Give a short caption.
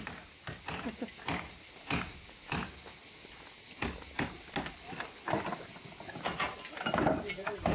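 Steady, shrill insect chorus throughout.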